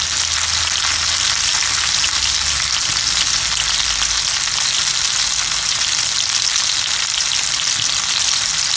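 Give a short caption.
Pieces of koi mach (climbing perch) frying in hot oil. A steady sizzle runs throughout, with constant small crackles and pops of spitting oil.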